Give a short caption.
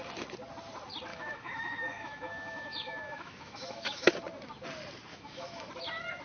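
Chickens clucking over and over, with higher bird chirps scattered through and a single sharp click late on.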